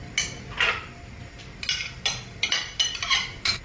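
A metal utensil scraping and tapping on small ceramic and glass dishes, about ten irregular sharp clinks, as chopped onion is pushed off a plate into a glass dish.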